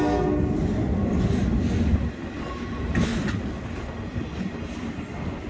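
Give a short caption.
Norfolk Southern freight locomotive's horn blowing the grade-crossing signal, two long blasts, a short one and a final long one, as the train passes close by. After the horn, freight car wheels clatter and rumble over the rails as the flatcars roll past.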